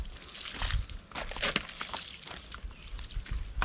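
Water splashing and pouring over a dog being bathed, with irregular crackles of wet fur being rubbed and a few low knocks.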